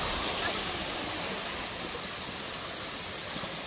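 A mountain stream running: a steady, even rush of water.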